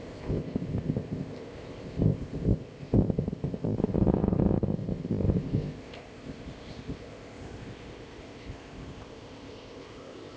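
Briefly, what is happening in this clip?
Heavy diesel earthmoving machinery running steadily with a low hum.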